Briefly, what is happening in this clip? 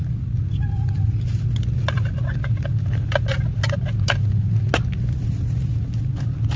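Metal spoon clinking and scraping against a titanium camp frying pan while food is stirred and the pan is handled.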